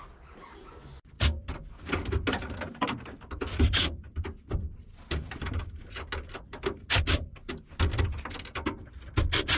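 Irregular knocks, clicks and clatter of hand tools and metal parts against a truck cab's sheet-metal dash and door panels.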